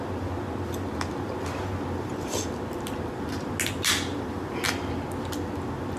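Crab shells being cracked and snapped open by hand: a few sharp cracks, the loudest about four seconds in.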